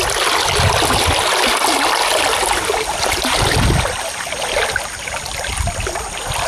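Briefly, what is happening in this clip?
Shallow river water running over rock shelves and algae-covered shallows.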